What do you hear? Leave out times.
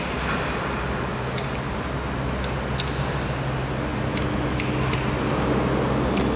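Construction-site noise.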